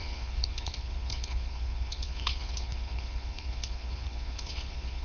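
About a dozen faint, irregular computer mouse and keyboard clicks from working the CAD software, over a steady low electrical hum.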